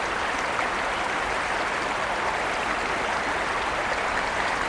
Chem. des Primevères, Aix-les-Bains, France - Bords du Sierroz
Les glouglous du Sierroz renaissance après la sécheresse.
France métropolitaine, France, 16 September 2022